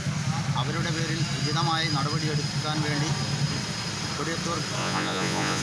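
A man speaking in Malayalam over a steady low rumble.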